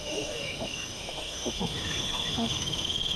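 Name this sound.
insects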